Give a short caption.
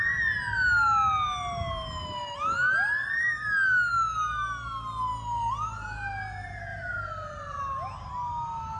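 Police sirens of a vice-presidential motorcade escort, several wailing at once in overlapping rising and falling sweeps.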